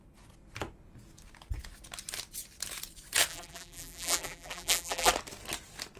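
A hockey card pack's wrapper being torn open and crinkled: a run of irregular crackly rustles from about one and a half seconds in until near the end, after a single soft rustle about half a second in.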